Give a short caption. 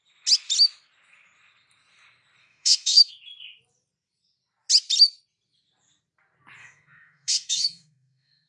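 Crimson sunbird (sepah raja) calling.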